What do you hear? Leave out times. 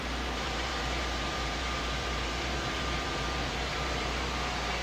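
Electric walk-behind concrete floor grinder running steadily with its dust-extractor vacuum, grinding an old paint-chip epoxy coating off a concrete garage floor: a constant mechanical drone with a low hum and a thin whine.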